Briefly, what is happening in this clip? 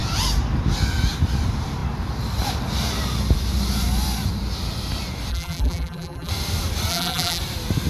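FPV racing drone's motors whining and rising and falling in pitch as it flies around, over a steady low rumble.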